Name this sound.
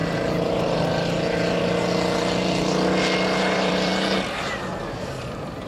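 tracked vehicle engine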